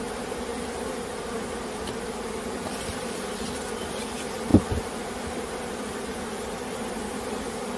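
Many honeybees buzzing in a steady hum, a low drone with a higher overtone. About four and a half seconds in, two brief low thumps close together, the loudest sound here.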